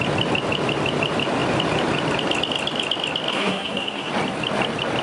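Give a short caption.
A diesel truck engine runs.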